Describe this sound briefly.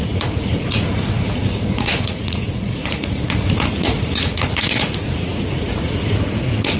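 Outdoor background with a steady low rumble, broken by irregular sharp clicks and taps, about a dozen in all.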